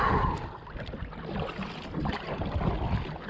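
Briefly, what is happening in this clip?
Kayak paddle strokes.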